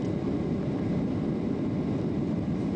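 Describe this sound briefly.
Cabin noise inside a Boeing 737-800 climbing out after takeoff: its CFM56-7B turbofan engines and the airflow give a steady low rumble with a faint thin whine above it.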